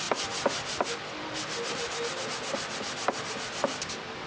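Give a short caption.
Sandpaper rubbed by hand over a wooden box in quick, short back-and-forth strokes, taking off the old finish.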